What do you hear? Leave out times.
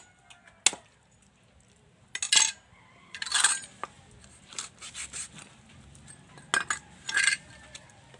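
A large cleaver chopping raw pork knuckles on a wooden log chopping block.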